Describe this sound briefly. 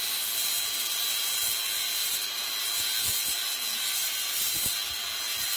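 Cordless angle grinder with an 80-grit sanding disc sanding an ash bowl.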